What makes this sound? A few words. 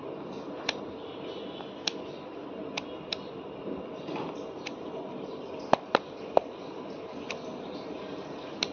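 clicks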